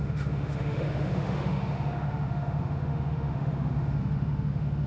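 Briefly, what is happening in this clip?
Porsche 996 Carrera 4's flat-six engine idling steadily through its modified factory exhaust with the catalytic converters removed.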